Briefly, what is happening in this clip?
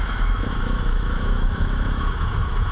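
KTM enduro motorcycle ridden at a steady pace along a muddy dirt track, heard from a camera mounted on the bike, with a dense, even rumble throughout.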